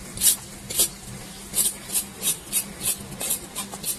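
Vegetable peeler scraping strips off a raw carrot in short, faint strokes: two separate strokes early, then a steady run of about three strokes a second.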